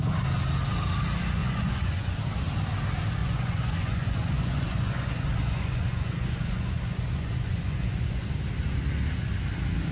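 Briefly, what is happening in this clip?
A steady low outdoor rumble, with a few faint clicks and brief faint high chirps over it.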